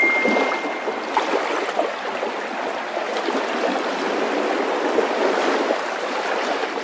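A short, high ding that fades out after about a second, then a faint, steady rushing noise like flowing water.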